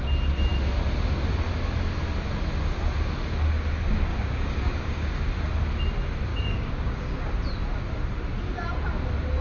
Sec., Zhongshan N. Rd., Zhongshan Dist. - in the Park
in the Park, Binaural recordings, Zoom H4n+ Soundman OKM II
6 February, ~13:00